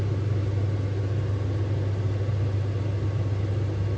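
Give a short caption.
A steady low mechanical hum from the kitchen while squid is stir-fried in a wok.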